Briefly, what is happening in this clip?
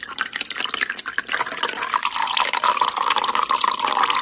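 Thin stream of water running from a kitchen tap, splashing and dripping into the sink basin.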